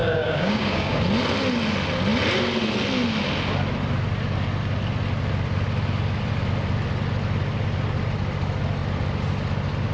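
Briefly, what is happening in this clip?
A modified pickup pulling truck's engine idles.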